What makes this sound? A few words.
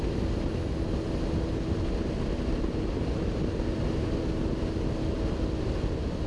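motorcycle engine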